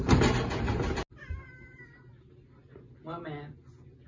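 A cat meows: a faint falling call just after a second in, then a clearer, louder meow near the end. Before that, a burst of loud scuffling noise cuts off suddenly a little over a second in.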